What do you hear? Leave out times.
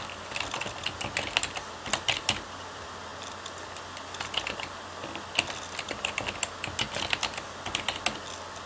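Computer keyboard typing in several short bursts with pauses between, over a low steady hum.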